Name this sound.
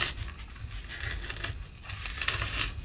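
chilli crushing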